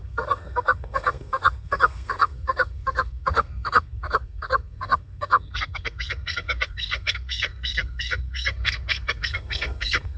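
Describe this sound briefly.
Chukar partridges calling.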